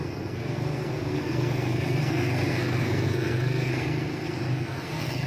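A motor vehicle's engine passing close by, building up over a couple of seconds and then fading away.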